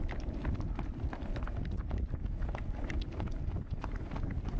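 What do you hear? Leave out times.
Footsteps of a group of runners on a paved road, many irregular footfalls, under heavy wind rumble on the microphone.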